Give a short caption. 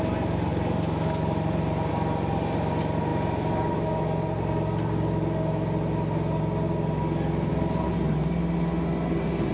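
Class 313 electric multiple unit running at speed, heard from inside the carriage: steady wheel-and-rail running noise with a humming tone from the train's motors.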